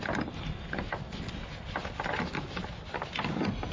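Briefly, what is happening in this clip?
Irregular metallic clicks and knocks as the rear door hardware of a semi trailer (lock rod handles and latches) is handled, over a steady low rumble.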